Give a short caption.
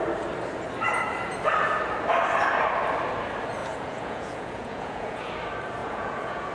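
Nova Scotia duck tolling retriever giving several drawn-out, high-pitched whines and yips.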